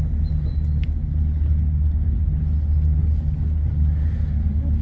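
Cat purring close by, a low rumble that swells and fades evenly, about twice every second, with each breath.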